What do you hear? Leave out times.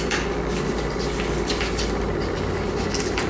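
Rustling and tapping of a paper documentation sleeve from an Apple box as it is opened and handled.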